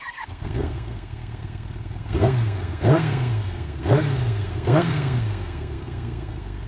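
Motorcycle engine starting, blipped four times in quick throttle revs, then settling to a steady idle that fades out. A short run of high chirps comes just as it starts.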